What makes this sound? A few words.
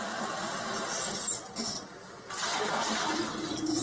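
running water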